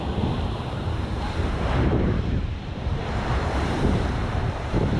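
Surf washing on a sandy beach, with wind rumbling on the microphone.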